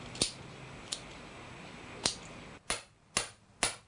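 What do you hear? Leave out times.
Sharp clicks and taps from handwork on a thick silk cord: a quick run of clicks.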